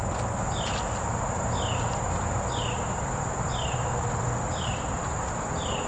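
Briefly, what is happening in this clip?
Insects drone steadily.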